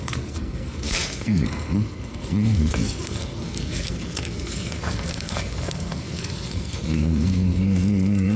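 Low-pitched vocal sounds: two short calls early on, then a long drawn-out one with a wavering pitch that rises at the end, with a few scattered clicks.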